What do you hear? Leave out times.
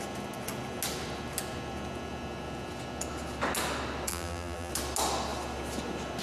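Light metal clicks and ticks from a spiral lock ring being worked by hand onto the retainer nut of a wireline valve. A few faint ticks come first.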